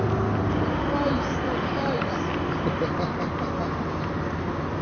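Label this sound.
cricket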